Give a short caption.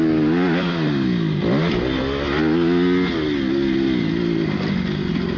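Motocross dirt bike engine heard from on board, revving up and falling back over and over as the rider accelerates out of turns and rolls off the throttle.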